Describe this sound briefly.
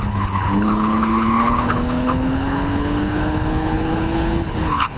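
1998 BMW E36 M3's straight-six engine launching hard.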